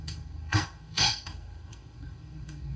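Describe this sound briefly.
Metal lock pick and tension wrench working the pins of a pin-tumbler challenge lock.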